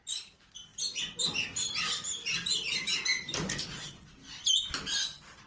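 Caged birds chirping and twittering in quick, high-pitched calls, with one loud, sharp whistled call sweeping up and down near the end.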